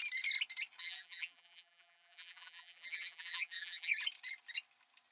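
Rapid high-pitched squeaking in two runs, the second starting about two seconds in, as the steel bolts holding the body on under a Losi 5ive-T chassis are unscrewed by hand.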